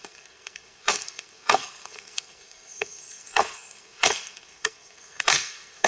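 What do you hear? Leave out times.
Hatchet chopping into a log of ash to split it.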